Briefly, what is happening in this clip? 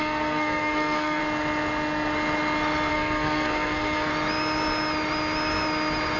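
RC model airplane's motor and propeller, heard from a camera on board.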